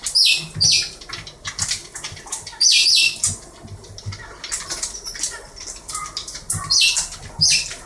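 A ferret dragging a lemon over a tile floor: short, hissy scuffing and scraping noises that come in clusters a few seconds apart, with faint knocks in between.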